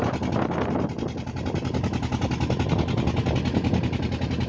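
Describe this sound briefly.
Small fishing boat's outboard motor running at a steady cruising speed while the boat is under way.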